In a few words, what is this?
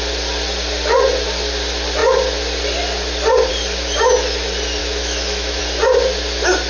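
dog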